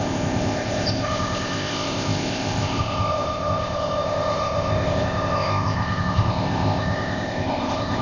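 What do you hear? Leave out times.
CNC router spindle running and routing through a wooden sheet: a steady high whine over a constant noisy rush. The whine drops out briefly a couple of times, and there are a few light clicks.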